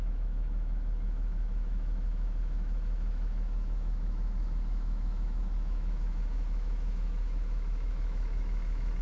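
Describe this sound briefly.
A 1995 GMC Topkick truck's engine idling steadily, heard from inside the cab.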